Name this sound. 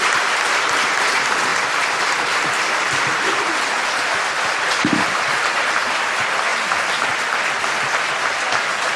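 audience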